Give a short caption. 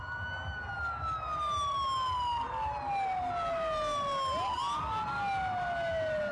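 A siren wailing in a repeating cycle: it sweeps up quickly.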